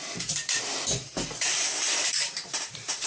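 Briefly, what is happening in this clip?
A cigarette lighter being flicked and lit.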